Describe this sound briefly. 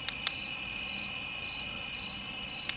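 Night chorus of crickets and other insects: a steady high trilling with a pulsing note.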